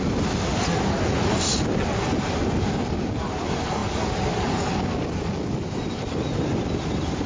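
Steady low rumble of a boat's engine, with wind buffeting the microphone.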